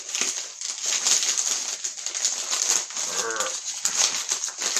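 Grey plastic courier mailer bag being pulled and torn open by hand: continuous crinkling and crackling of the plastic, with a brief voiced grunt about two-thirds of the way in.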